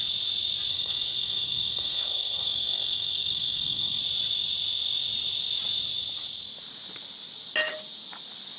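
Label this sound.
insects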